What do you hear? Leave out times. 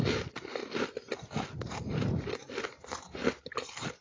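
Freezer frost being chewed: a run of close, crunchy bites and crackles.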